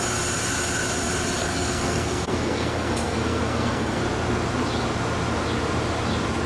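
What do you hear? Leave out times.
Amtrak passenger train's stainless-steel Amfleet coaches rolling past: a steady low rumble of wheels on rail.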